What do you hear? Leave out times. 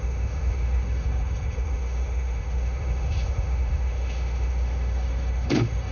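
Steady insect chirring over a low rumble.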